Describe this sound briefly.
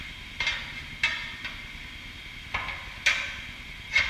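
A steel tire tool clanking against a tractor wheel and tire during a farm tire change: about seven sharp metal strikes, irregularly spaced, each with a brief ring.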